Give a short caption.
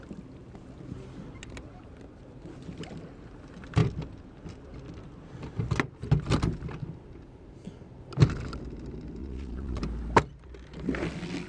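A boat motor running steadily at a low hum, with scattered sharp knocks and thumps on board.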